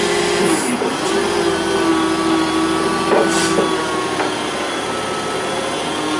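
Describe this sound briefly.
Cat GP50K LPG counterbalance forklift running, its engine holding a steady pitch while the mast comes down.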